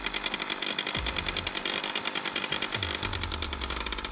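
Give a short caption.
Suzuki JR50's small single-cylinder two-stroke engine running with a rapid, even firing beat while warming up.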